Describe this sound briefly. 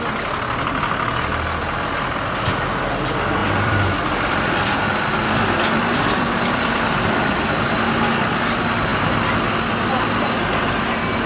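Heavy Ashok Leyland truck's diesel engine running as it drives off along a rough track.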